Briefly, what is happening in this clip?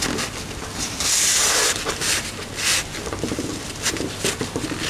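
Small metal parts of a Hi-Capa 3.8 airsoft pistol clicking and being set down on a wooden table.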